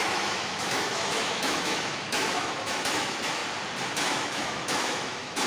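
Stainless-steel drinking tumblers being set down one after another on steel dining tables: sharp metallic clacks, roughly one or two a second at uneven spacing, each ringing out in the echo of a large hall.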